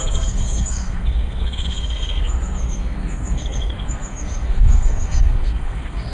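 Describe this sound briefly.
Small birds chirping in quick runs of falling notes, with a few short sharp calls lower down. After an abrupt cut, a much louder steady low rumble with hiss takes over: road traffic at the bridge over the canal.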